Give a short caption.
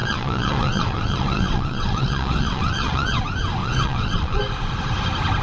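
Emergency vehicle siren heard from inside the cabin, mostly on a fast yelp.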